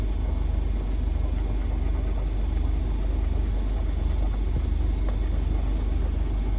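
A coin scratching the coating off a scratch-off lottery ticket, over a steady low hum.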